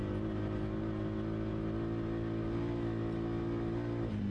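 Honda Pioneer 500 side-by-side engine running hard at full throttle during a standing-start acceleration run, its revs held high and steady. About four seconds in, the revs drop.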